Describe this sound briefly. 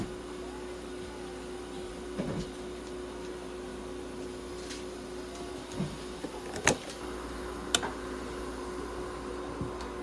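Steady hum of a veterinary ICU unit running, with a constant low tone from its warming, humidifying and oxygen equipment. A few short sharp clicks and knocks are scattered through it.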